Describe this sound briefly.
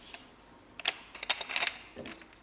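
Small metal clinks and knocks from changing the disc on an angle grinder: a spanner wrench on the flange nut and flap discs being handled and set down on a wooden workbench. The knocks come scattered and irregular.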